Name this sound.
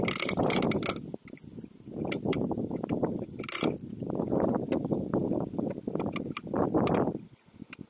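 glassware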